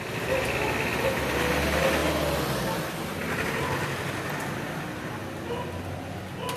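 A motor vehicle's engine running nearby amid street noise, its low hum swelling about a second in and easing off, then rising again near the end.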